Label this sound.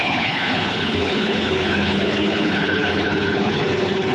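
haul truck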